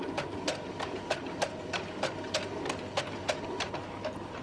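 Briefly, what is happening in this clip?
Stone flour mill running, a steady mechanical hum and grinding.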